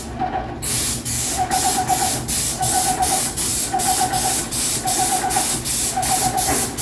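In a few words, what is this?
paint sprayer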